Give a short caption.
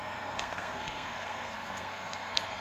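Steady hum and noise from bench equipment, with a few sharp clicks and knocks from the radio's hand microphone and gear being handled.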